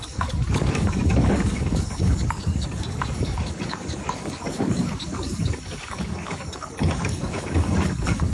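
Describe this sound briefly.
A harnessed mare's hooves clip-clopping at a walk on a street of packed earth as she pulls a cart. There is a steady low rumble under the hoofbeats.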